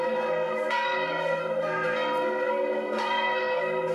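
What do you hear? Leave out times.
Church bells swinging in full peal (volée), their clappers striking in a continuous, overlapping run of strokes over a sustained ringing hum. The tower holds three swinging bells, tuned D#, A# and B.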